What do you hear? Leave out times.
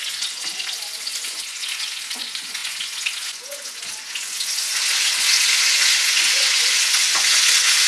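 Pitted dates sizzling in hot oil with cumin seeds and dried red chillies in a frying pan, stirred with a wooden spatula.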